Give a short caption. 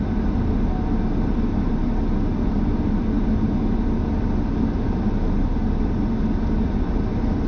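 Motorhome driving at a steady cruising speed: a continuous drone of engine and tyre noise, heaviest in the low end, with no change in pitch or level.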